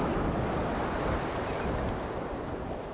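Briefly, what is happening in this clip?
Ocean surf breaking and washing around a wader standing in the waves.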